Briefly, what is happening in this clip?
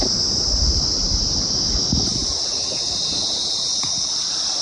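Steady, high-pitched chorus of insects.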